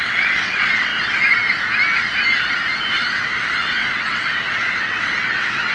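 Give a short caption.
A large flock of gulls calling all at once, many overlapping squawks and cries in a continuous chorus.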